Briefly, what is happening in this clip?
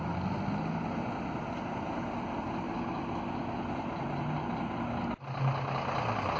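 Diesel engines of coach buses idling, among them a Scania-chassis coach, a steady low running sound.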